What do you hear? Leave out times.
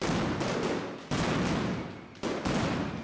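Mascletà firecrackers going off in dense, rapid volleys of sharp bangs that come in waves.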